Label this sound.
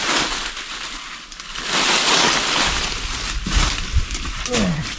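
chopping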